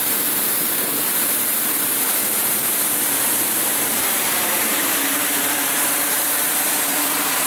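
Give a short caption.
City street traffic heard as a steady rush of passing vehicles.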